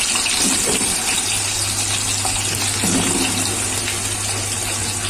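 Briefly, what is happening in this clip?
Sliced onions sizzling in hot oil in a large cooking pot.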